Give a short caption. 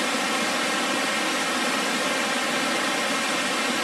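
Purakaunui Falls, a cascading three-tiered waterfall, giving a steady, even rush of falling water.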